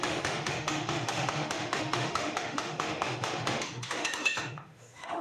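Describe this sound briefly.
Metal spatula rapidly striking and chopping chicken gizzards and liver against the bottom of an aluminium pot.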